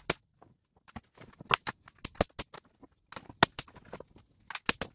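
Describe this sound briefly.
Pneumatic framing nailer firing nails through the plates into 2x4 studs. It gives sharp single shots, often two in quick succession, about two dozen in all, with pauses between.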